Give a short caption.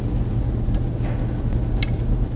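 Metal tongs clicking against a stainless steel pan and cooked mussel shells clacking together as the mussels are lifted out one by one, in scattered sharp clicks.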